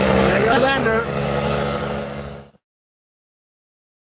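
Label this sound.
paramotor engine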